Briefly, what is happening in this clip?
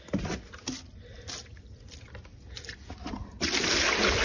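Water spraying in two bursts.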